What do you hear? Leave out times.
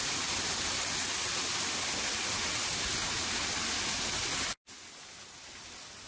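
Water cascading steadily down a rock waterfall, a constant rushing hiss.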